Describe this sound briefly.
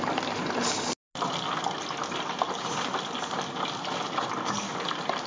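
Gloved hands rubbing chicken drumsticks through dry breadcrumbs in a stainless steel bowl, a soft gritty rustle.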